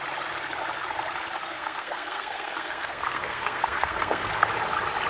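Water from a spout pouring steadily into a small gold-washing sluice and splashing into the stream below.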